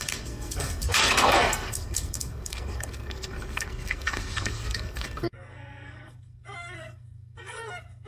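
Crinkling and crackling of plastic packaging as a small food cup is peeled open, with a louder rustle about half a second in. It then cuts to a pug giving a series of short whining cries.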